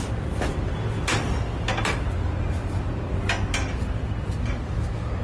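A few light knocks and clicks as a person gets up from a chair and moves about, over a low steady rumble.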